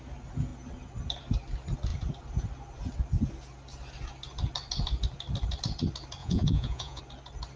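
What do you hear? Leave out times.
Typing and clicking on a computer keyboard and mouse, in irregular short runs of clicks.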